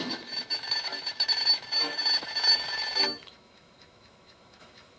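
Alarm-clock bell ringing rapidly for about three and a half seconds, then stopping suddenly, leaving faint ticking.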